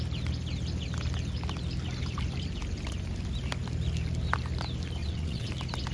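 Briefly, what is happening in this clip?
Shallow river water at the bank lapping and trickling around a person wading in it, over a steady low hum, with scattered small ticks.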